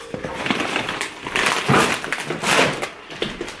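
Crinkly plastic packaging being handled, with irregular crackling and rustling as groceries are moved.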